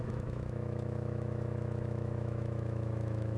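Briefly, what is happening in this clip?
2006 Subaru WRX's turbocharged flat-four running through an Invidia G200 cat-back exhaust and a catless bellmouth downpipe, picked up by a microphone taped to the bumper while the car is driven through the gears. The exhaust note climbs in pitch as the engine pulls and breaks off at each of about four gear changes.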